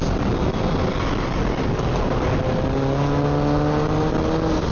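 Wind rushing over a motorcycle rider's microphone at road speed. An engine drone joins about halfway through and drops in pitch near the end.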